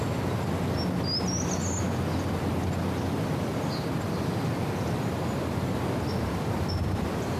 erkrath, neandertal, wildgehegehimmel
morgens am wildgehege - am himmel überflug der verkehrsmaschinen in richtung düsseldorf flughafen
soundmap nrw:
social ambiences/ listen to the people - in & outdoor nearfield recordings